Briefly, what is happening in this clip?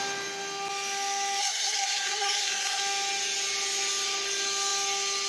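A high-speed motor runs steadily through the whole stretch with a constant whine over a loud hiss, the sound of power-tool or workshop machinery.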